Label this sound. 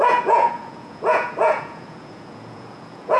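dog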